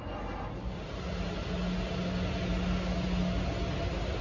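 Steady low engine rumble. About a second in it gets a little louder and a steady low hum joins it.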